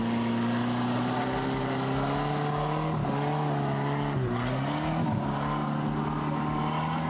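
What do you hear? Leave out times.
Off-road 4x4's engine held at high revs under heavy load as the vehicle climbs out of a steep ditch. The pitch stays steady.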